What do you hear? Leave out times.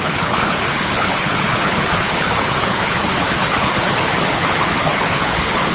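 Stream flowing over rocks.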